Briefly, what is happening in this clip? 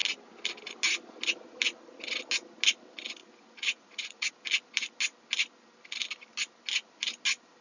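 Kitchen knife cutting grape tomatoes into quarters on a cutting board.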